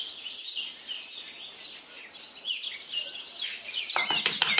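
Small birds chirping and twittering throughout. About four seconds in, quick sharp taps begin, several a second and louder than the birds: a small metal garden trowel patting the sand.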